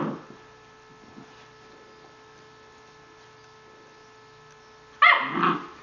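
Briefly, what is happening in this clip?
Vizsla puppy barking while playing.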